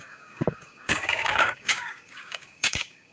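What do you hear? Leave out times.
Areca palm wood pole cracking and splintering at a hacksaw cut as it is worked by hand, in several short, irregular bursts.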